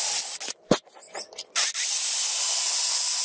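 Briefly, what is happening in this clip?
Power drill boring through a steel knife tang with a twist bit: a steady high hiss in two long stretches.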